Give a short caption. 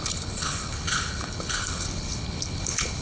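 Water dripping and splashing in shallow swamp water.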